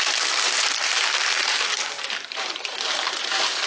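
Clear plastic zip-top bag crinkling as it is handled, louder in the first two seconds and fainter after.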